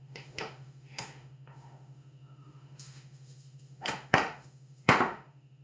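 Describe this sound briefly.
Handling noise from a small steel remote-canister camping gas stove being set up: a few sharp metal clicks and knocks as its legs and pot supports are moved.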